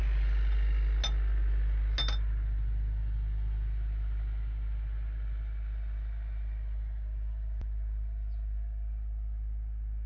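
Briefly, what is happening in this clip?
New Holland Kobelco E50B SR mini excavator's diesel engine: a quieter low hum.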